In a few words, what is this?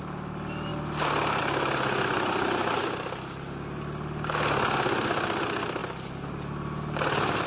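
wood chipper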